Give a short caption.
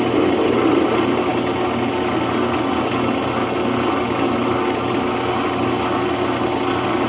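Small metal lathe running with a turning tool cutting a hot-rolled 4140 steel pin.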